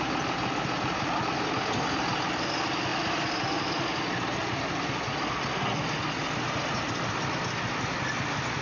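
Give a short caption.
Lanz Bulldog's single-cylinder hot-bulb engine pulling a sled under load, with a deep, even pulse.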